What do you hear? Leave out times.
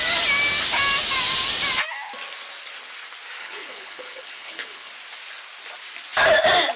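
Loud, steady sizzling from a pot on an open wood fire as food or liquid hits hot oil.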